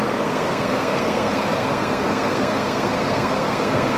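Steady whooshing hum of a ventilation or air-conditioning fan in a kitchen, unchanging throughout, broken only by a split-second dropout right at the start.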